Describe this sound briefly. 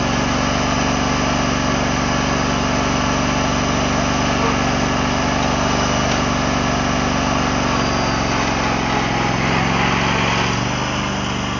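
John Deere LX188 lawn tractor's Kawasaki engine running steadily as the tractor moves.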